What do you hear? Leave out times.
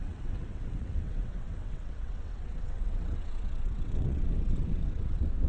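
Street ambience outdoors.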